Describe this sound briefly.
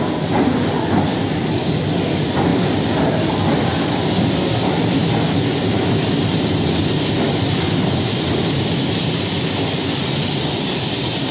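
Twin WDM3A ALCO diesel-electric locomotives rolling slowly past as the train arrives, their engines giving a steady, even drone.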